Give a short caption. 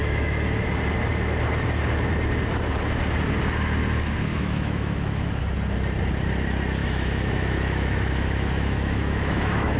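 Go-kart's small petrol engine running steadily under throttle, its pitch drifting up and down a little with the throttle, heard from the driver's helmet.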